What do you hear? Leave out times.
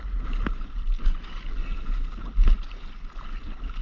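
Wind buffeting a camera microphone held just above the sea, over water lapping and splashing against a stand-up paddleboard, with scattered small knocks and splashes.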